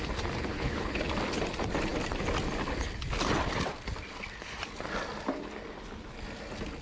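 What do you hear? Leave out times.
Mountain bike riding fast down a dirt trail: wind buffeting the camera microphone over the tyres rolling on dirt and the bike rattling.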